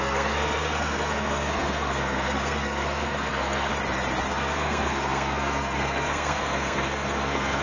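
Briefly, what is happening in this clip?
Minarelli engine of a 35-year-old Benassi walk-behind tiller running steadily as it cultivates between rows of beans.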